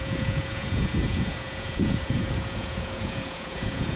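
Electric MD500 scale RC model helicopter running on the ground with its rotors turning: a steady electric motor whine over an uneven, gusty low rumble.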